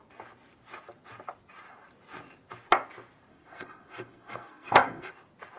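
Spatula stirring and scraping crushed biscuits bound with condensed milk and melted margarine in a glass bowl, in quick repeated strokes. Two sharp knocks against the bowl, about two and a half and four and a half seconds in, are the loudest sounds.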